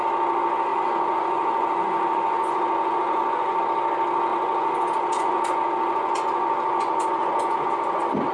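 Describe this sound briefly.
Home-movie film projector running with a steady mechanical whirr and hum.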